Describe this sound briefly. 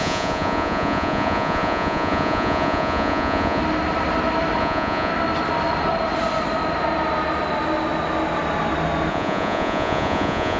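Class 66 diesel locomotive with a two-stroke V12 engine passing under power.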